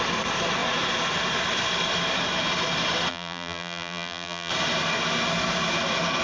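GWR Hall class steam locomotive No. 4953 drawing slowly towards the platform, giving a steady, even hiss of steam with no clear exhaust beat.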